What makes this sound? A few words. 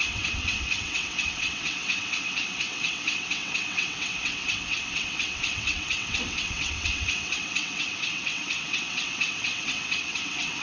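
engine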